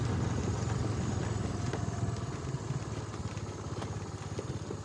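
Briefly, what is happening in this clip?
Motorcycle engine running while riding along a road, with wind buffeting the microphone.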